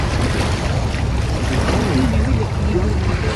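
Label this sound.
waves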